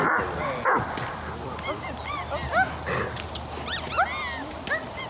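German Shepherd dogs barking loudly a few times in the first second, then a run of high, short whines and yips that rise and fall in pitch.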